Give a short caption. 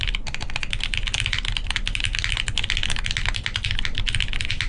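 Continuous fast typing on a plateless daji seis cero prototype mechanical keyboard with lubed Cherry-top ZealPC Tealios linear switches and GMK Dolch keycaps, the keystrokes running closely together.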